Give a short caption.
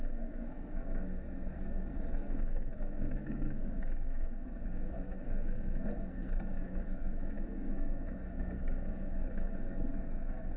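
Mitsubishi Delica's 2.8 turbo-diesel engine running steadily under load as the van drives a rough dirt track, heard from inside the cabin over a constant low rumble, with occasional knocks.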